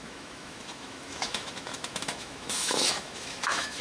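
Sheets of paper being handled and swapped: a few light ticks, then a short rustle about three seconds in.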